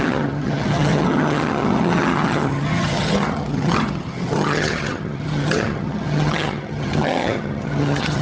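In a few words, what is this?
motorcycle engine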